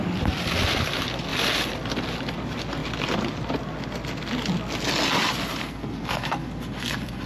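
Fishing gear and supplies being loaded onto a boat: scattered knocks and rustling, scraping swishes over a low steady hum.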